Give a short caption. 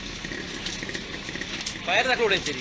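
Outdoor noise at a burning shopfront.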